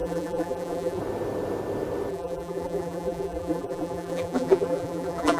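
Steady hum and hiss of running bench equipment, then a few sharp clicks near the end as a test lead's banana plug is pushed into the bench power supply's output terminal.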